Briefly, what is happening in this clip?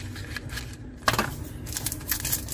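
Handling of a cardboard Zippo gift box and its insert.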